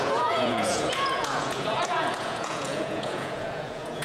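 Table tennis ball clicking sharply off bats and table a handful of times at an uneven pace, over many overlapping voices of people talking in the hall.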